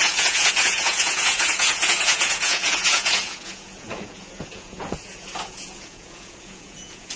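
Ice rattling rapidly in a handheld drink shaker being shaken hard, which stops abruptly about three seconds in. After that there are only a few light knocks and clicks as the shaker is handled on the counter and the drink is poured.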